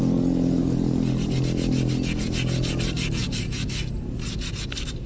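Sandpaper rubbed in quick back-and-forth strokes over a scooter's rear brake shoes, scuffing off the blackened, carbon-glazed surface so the lining grips again. The strokes stop briefly twice in the second half.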